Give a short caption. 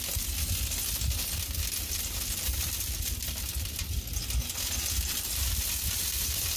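Scattered knocks and clatters from handling while the pork shoulder is loaded into the home-built electric smoker.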